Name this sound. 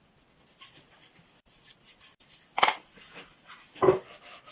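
woodworking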